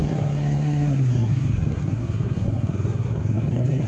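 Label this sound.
vehicle engine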